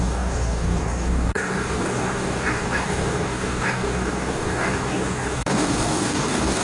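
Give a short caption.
Outdoor village ambience.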